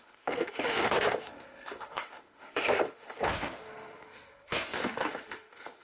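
Fold-out bed being wrestled open, not going easily: a long scraping rumble, then several sharp bangs and clatters from its frame, one with a brief ring.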